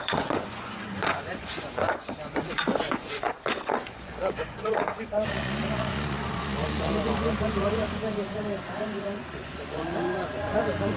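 Concrete interlocking paving stones clacking and knocking against each other as they are laid by hand, an irregular run of sharp hard knocks. They stop about five seconds in, giving way to a low steady hum.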